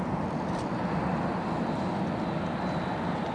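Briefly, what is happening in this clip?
Ship engines droning on the water.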